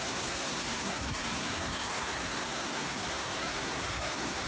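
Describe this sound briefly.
Fast mountain river rushing white over rock ledges and small drops: a steady rush of water.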